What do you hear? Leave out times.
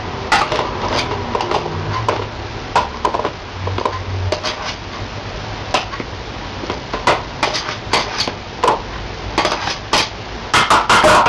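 A metal spoon clinking and knocking against a bowl and the food processor's container as ricotta and cheese are spooned into the processor. The knocks come singly and irregularly.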